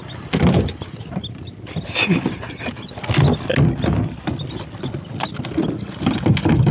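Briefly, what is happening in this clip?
Irregular knocks and thumps on a small boat's hull, about half a dozen.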